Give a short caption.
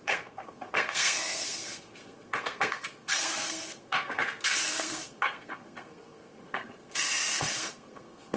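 A screwdriver backing the screws out of a Boosted Board V1's battery enclosure.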